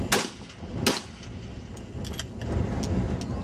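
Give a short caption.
Rifle shots from several classic service rifles firing from the prone line: five loud, sharp cracks at irregular intervals, with fainter shots from further down the line between them, over a steady low rumble.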